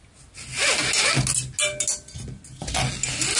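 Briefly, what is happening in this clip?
Steel inner gear cable being pulled by hand through its housing, a scratchy, zipper-like rasp in two pulls.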